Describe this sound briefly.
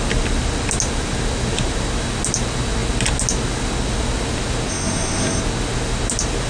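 Irregular clicks of a computer keyboard and mouse, some coming in quick pairs, over a steady low hum.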